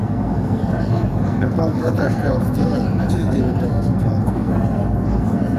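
Steady low rumble of an ER9-series electric multiple unit running along the line, heard from inside the passenger car.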